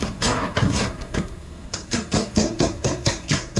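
Hammer striking a pry bar used as a chisel to cut cement backer board (Wonder Board) along a grout line: a run of sharp strikes starting about half a second in, coming faster, about three a second, in the second half.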